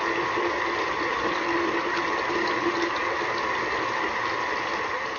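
A steady stream of water pouring, with a faint ringing tone in it, fading in and fading out.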